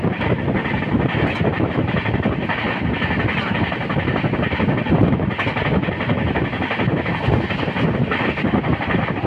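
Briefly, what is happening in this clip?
Janshatabdi Express passenger train running steadily, a continuous rumble with dense rattle and clatter from the wheels on the rails.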